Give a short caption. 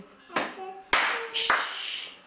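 A small child singing in drawn-out, held notes.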